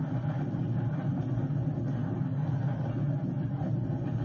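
Steady low rumble of engine and road noise from a police car driving at speed, heard from inside the car.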